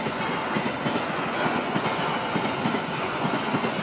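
Argo Bromo Anggrek express passenger train's coaches passing at speed close by: a loud, steady rush with a dense clatter of wheels over the rails.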